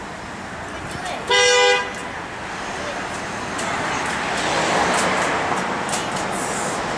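A two-tone car horn gives one short honk about one and a half seconds in. Street traffic noise grows louder through the second half.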